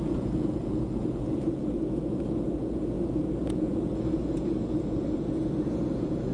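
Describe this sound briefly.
Steady cabin noise inside a Boeing 737 airliner descending on approach: engine and rushing-air noise, heaviest in a low hum, unchanging throughout, with a few faint clicks.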